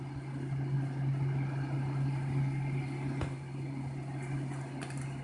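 Steady low mechanical hum with a faint fluttering whir over it, and a single sharp click about three seconds in.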